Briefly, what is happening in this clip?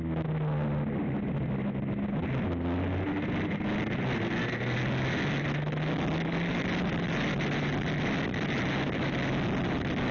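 Suzuki RGV250 two-stroke racing engine heard from the fairing, with wind noise over the microphone.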